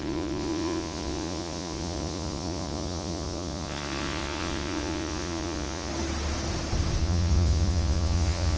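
Surf breaking and washing over a rocky sand beach, a steady rushing noise, with a faint steady hum of a few tones over it. A deeper low rumble swells up about six and a half seconds in.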